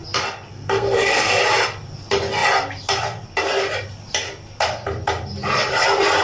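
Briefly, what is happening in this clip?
Slotted metal spatula scraping across the bottom of a metal pan, stirring ground spices in oil. About a dozen short scraping strokes, two of them longer.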